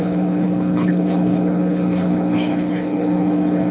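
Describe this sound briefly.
A steady low electrical hum on an old analog video recording, with faint gym noises over it.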